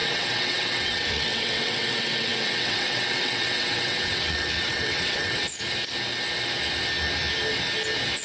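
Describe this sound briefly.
Citizen-Miyano BNX-51MSY CNC turret lathe machining a bar part, spindles and live turret tools cutting at once.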